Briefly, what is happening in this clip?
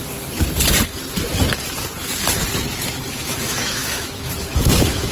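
Rustling and handling noise as the phone camera pushes through cucumber plants.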